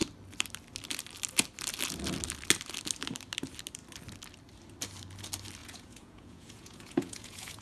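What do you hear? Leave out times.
Plastic courier bag crinkling and rustling as it is slit and torn open with a small knife, with many sharp crackles and snaps.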